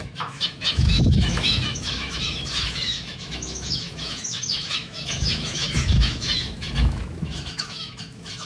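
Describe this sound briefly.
Zebra finches splashing and beating their wings in the water bowl of a pet drinking fountain, with water trickling from the fountain's spout. Several louder splashes stand out.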